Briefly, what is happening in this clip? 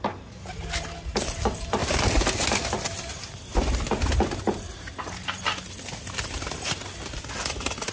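Domestic pigeons cooing in a wire loft.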